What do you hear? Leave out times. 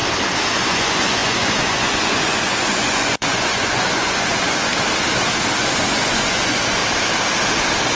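Steady rush of South Falls, a tall plunging waterfall, falling water heard as an even hiss-like roar.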